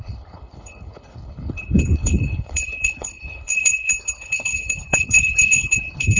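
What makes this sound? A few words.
cowbell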